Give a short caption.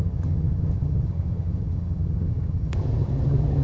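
Steady low road and engine rumble heard inside a moving car's cabin.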